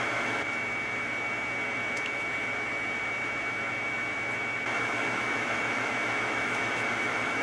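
Steady low electrical hum under a soft hiss, with a faint steady high-pitched whine. It gets slightly louder about five seconds in.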